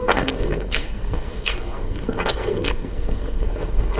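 Close-miked eating sounds: chewing with wet mouth clicks and smacks, a few sharp crackles at irregular intervals.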